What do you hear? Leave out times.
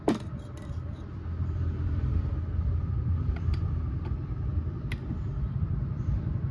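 Light metal clicks and clinks of hand tools against a stripped-down petrol chainsaw.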